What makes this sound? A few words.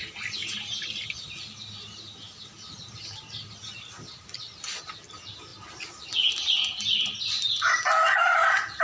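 rooster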